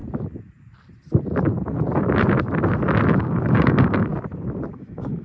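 Gusty wind buffeting the microphone, a rough rumbling rush that starts suddenly about one and a half seconds in and eases near the end.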